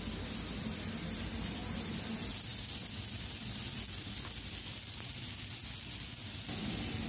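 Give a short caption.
Steady rushing noise of a commercial kitchen, with a low hum like an extractor hood running and a bright hiss of beef kebab meat and tomatoes sizzling on a flat-top steel griddle.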